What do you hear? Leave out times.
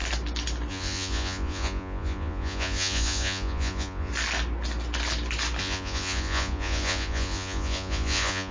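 Foil wrapper of a trading-card pack crinkling and crackling as hands peel it open.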